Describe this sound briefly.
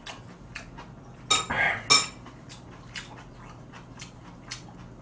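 Chopsticks clicking and tapping against a pan and dishes while eating.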